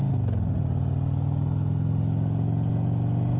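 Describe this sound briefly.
Motorcycle engine pulling under load on the move, its pitch climbing slowly as the bike accelerates.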